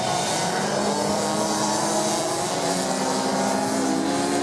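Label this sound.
motorcycle engine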